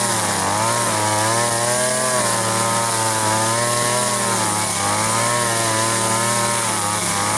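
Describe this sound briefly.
Two-stroke petrol chainsaw cutting wood, its engine pitch wavering under load.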